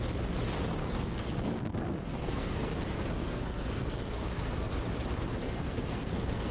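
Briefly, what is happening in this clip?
Heavy wind rush buffeting the helmet-mounted microphone at freeway speed, with the steady low drone of the BMW R nineT's air/oil-cooled boxer-twin engine underneath.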